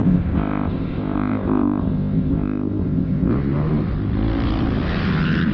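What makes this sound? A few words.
motorcycle engine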